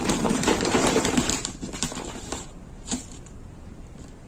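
Clear plastic packaging bag crinkling as it is picked up and handled, densely for about the first second and a half, then a few scattered crinkles.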